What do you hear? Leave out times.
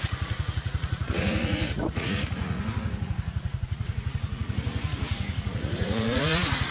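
Youth dirt bikes revving past one after another, their engines climbing and dropping in pitch as the riders accelerate and shift.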